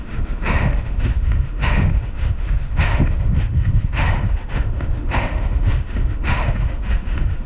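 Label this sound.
breathing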